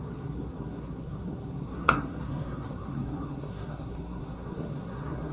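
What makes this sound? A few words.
phone taps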